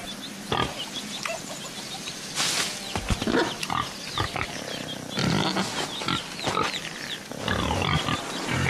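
Pigs grunting, a string of short, separate grunts scattered through.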